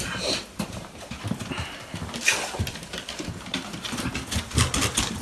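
Footsteps and a West Siberian Laika's claws tapping irregularly on a wooden plank floor as the dog is walked along.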